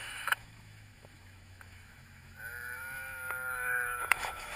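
One person's long drawn-out 'ooh' of wonder, about a second and a half, starting about two and a half seconds in, over a faint low steady hum.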